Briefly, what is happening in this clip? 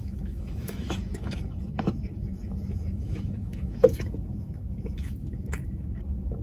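A person chewing a mouthful of fried chicken with the mouth closed.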